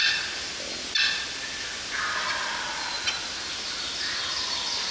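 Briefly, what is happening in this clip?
Wild turkey putting.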